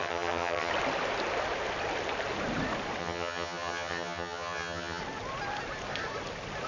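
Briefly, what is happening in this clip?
A flock of geese honking in many overlapping calls over the steady rush of river water.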